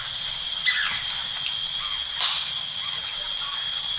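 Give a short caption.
Steady, high-pitched whine of forest insects, unbroken throughout.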